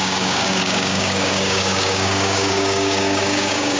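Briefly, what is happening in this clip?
Honda HR194 push lawn mower's four-stroke engine running steadily as it cuts grass, holding an even pitch.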